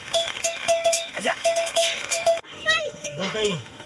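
A bell hanging from a water buffalo's neck clanks rhythmically as the animal moves, about three strikes a second on one ringing pitch. It stops abruptly about two-thirds of the way in and is followed by a voice.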